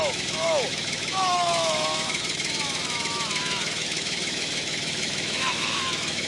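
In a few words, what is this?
tractor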